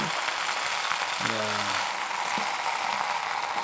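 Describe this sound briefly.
Dakgalbi, spicy chicken stir-fry, sizzling steadily in a frying pan as it is stirred with a wooden spatula.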